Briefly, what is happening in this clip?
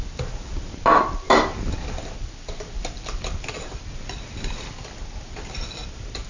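Wire whisk stirring eggs into brownie batter in a glass mixing bowl, the wires making faint, quick clicks against the glass.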